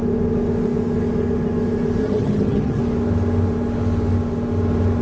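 The John J. Harvey fireboat's diesel engines running steadily: a loud, even drone with a hum, and a slow throb in its lowest note during the second half.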